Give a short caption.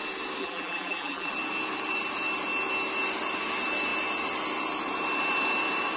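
Small electric pressure washer running steadily.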